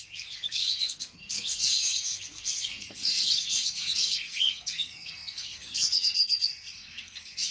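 Caged Java sparrows chirping, many short high chirps overlapping.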